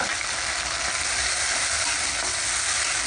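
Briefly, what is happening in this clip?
Hot oil sizzling steadily in a kadai as chopped tomato and a wet ground spice paste are fried and stirred, with a few light knocks and scrapes of the spatula against the pan.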